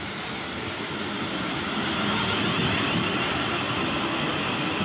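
Class 444 Desiro electric multiple unit moving slowly through the station, its running and traction noise a steady rumble that grows louder as it approaches.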